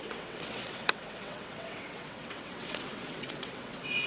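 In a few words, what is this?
insects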